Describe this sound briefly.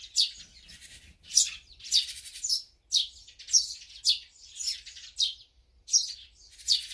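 Small songbirds chirping.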